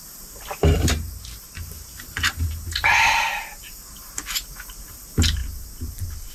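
Two dull thumps, about half a second in and near the end, with small scattered clicks and a short hiss about two and a half seconds in: objects being handled and set down.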